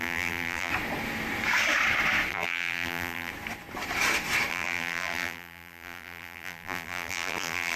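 Hardcover picture book being opened and its pages turned by hand: faint paper rustles and soft knocks of the cover, in a few separate bursts, the last a page turn near the end.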